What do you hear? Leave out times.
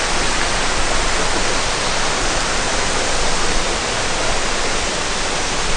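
Steady, loud rush of flowing water.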